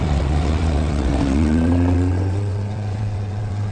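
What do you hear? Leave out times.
Tinger 380 tracked amphibious ATV being driven, its three-cylinder petrol engine running with the engine speed rising and falling as it manoeuvres.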